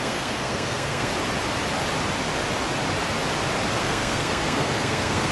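Floodwater rushing and pouring across a subway station floor, a steady unbroken rush of water.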